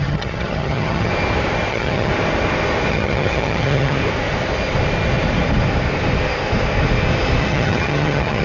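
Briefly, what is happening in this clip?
Distant jet airliner engines running with a steady faint whine, while gusty wind rumbles on the microphone in irregular swells.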